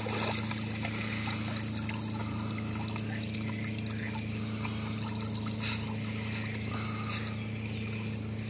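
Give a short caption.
Lake water splashing and trickling around a dog wading in the shallows.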